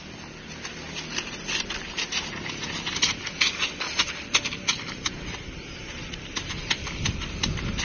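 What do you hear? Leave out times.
Quick, light footsteps of studded football boots on grass during a cone agility drill.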